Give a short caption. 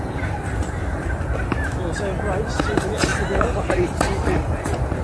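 Tennis balls struck by racquets and bouncing on an outdoor hard court during rallies.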